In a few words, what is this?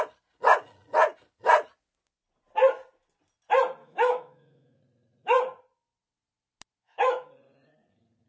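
chicken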